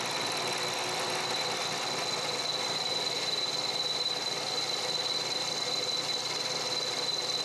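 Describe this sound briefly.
Bridgeport milling machine's end mill cutting a step in a steel block on a 100-thousandths-deep roughing pass.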